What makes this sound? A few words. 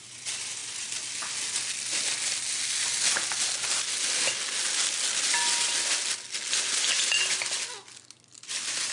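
water tap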